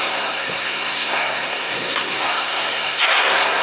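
Sandpaper on a hand sanding block rubbing over a varnished wooden floorboard, a steady scratchy hiss with a louder stroke about three seconds in: the varnish being sanded back between coats.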